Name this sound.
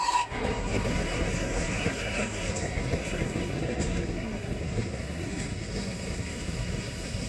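train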